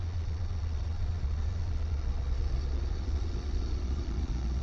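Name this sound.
diesel locomotive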